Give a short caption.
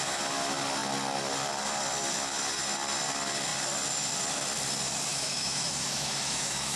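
Air Tractor agricultural spray plane's engine and propeller running steadily.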